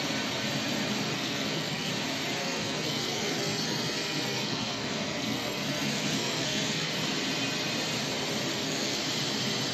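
Turntable pallet wrapping machine running: a steady mechanical noise that holds evenly throughout as the turntable turns the load and stretch film is wound on.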